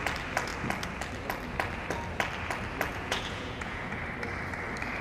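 Scattered applause from a small audience, dying away: dense clapping at first thins to a few lone claps and fades.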